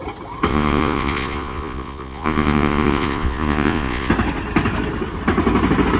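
Golf cart engine starting off and running hard under load as it hauls on the rope, kicking in about half a second in and getting louder again a couple of seconds later, with rattles and clanks from the metal ladder stand being pulled upright.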